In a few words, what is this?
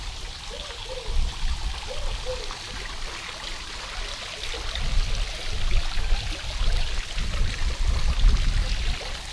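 fountain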